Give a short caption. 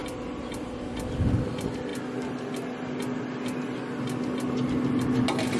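Pit Boss pellet grill running at cooking temperature, its fan giving a steady hum with a whooshing haze.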